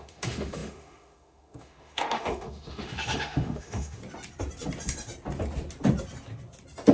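Goats bleating several times, with a short lull about a second in, mixed with a few sharp knocks and clatter of hand work at a wooden bench.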